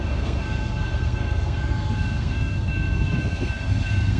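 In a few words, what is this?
crossing bell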